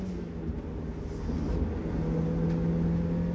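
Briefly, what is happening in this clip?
Turbocharged Mazda MX-5 four-cylinder engine pulling hard on track, heard from inside the cabin.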